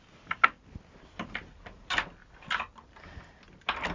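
About five or six sharp knocks and clinks, spaced irregularly, some in quick pairs, from inside a horse trailer as a pony standing in it is handled.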